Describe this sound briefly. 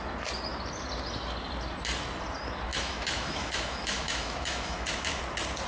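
Airsoft guns firing: scattered single shots.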